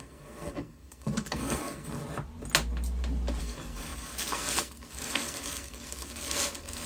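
A suitcase being opened: its zipper pulled along in several runs, with a couple of sharp clicks and a dull knock as the case is handled.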